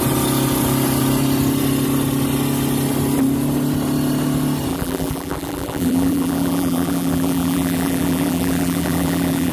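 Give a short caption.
Boat's outboard motor running at steady high throttle while towing a banana boat, over the rush of the wake and wind.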